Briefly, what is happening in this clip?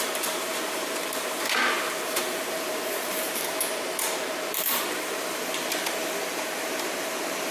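Ground clamp cable connector being plugged into the front socket of a Multiplaz 3500 plasma welder: a few sharp clicks and knocks.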